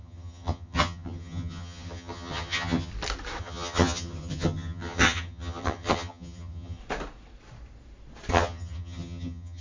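A cardboard trading-card hobby box being opened by hand and its card packs tipped out onto a table: an irregular run of cardboard rustles, taps and clicks with a few heavier thumps.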